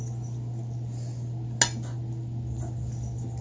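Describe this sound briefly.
A cat chewing and licking at a slice of pizza on a plate.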